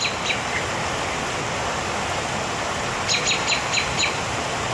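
Steady rush of a swollen, fast-flowing creek. A songbird cuts through it twice with a quick run of sharp chirps, about five a second: briefly at the start and again for about a second in the middle.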